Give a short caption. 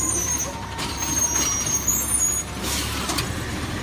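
Automated side-loader garbage truck's diesel engine running as it pulls up to the curb, with air brakes hissing and repeated clatters and knocks from the lifting arm picking up and emptying a curbside bin, including one sharp bang.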